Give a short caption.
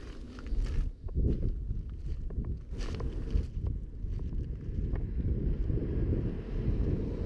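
Low wind rumble on the camera microphone, with occasional knocks and bumps from the camera being handled.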